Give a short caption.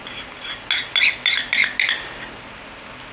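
A metal spoon clinking and scraping against a bowl as food is scooped out. Two light clinks come first.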